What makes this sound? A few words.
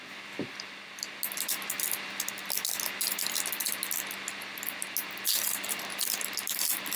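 card pack wrapper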